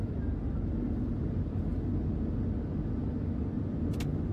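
Steady road and engine rumble of a moving car, heard from inside the cabin, with one short click about four seconds in.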